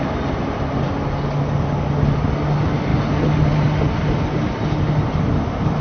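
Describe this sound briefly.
High Speed Train (InterCity 125) moving slowly along the platform: the Mark 3 coaches roll past over the steady drone of a Class 43 power car's diesel engine.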